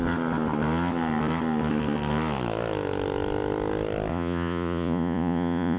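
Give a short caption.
Small motorcycle engine with a cut-down ('cerradão') exhaust, loud, ridden on the road.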